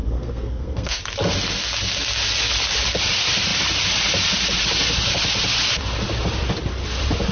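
Raw ground beef sizzling loudly in hot oil in a nonstick frying pan, starting suddenly about one and a half seconds in as the meat goes into the pan, with small scrapes and taps of a silicone spatula breaking it up. The sizzle drops abruptly to a softer level about six seconds in.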